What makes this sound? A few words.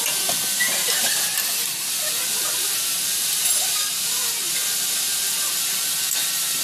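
draining coolant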